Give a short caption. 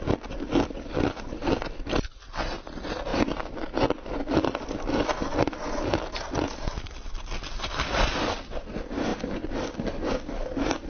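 Close-miked biting and chewing of soft freezer frost chunks: a dense, continuous run of crunches as the packed frost is crushed between the teeth.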